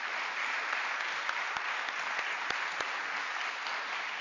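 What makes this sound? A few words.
applause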